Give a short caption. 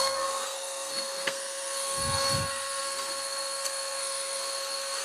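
EzzDoo rotary tool with a diamond bit running at a steady high whine while grinding a chainsaw cutter tooth.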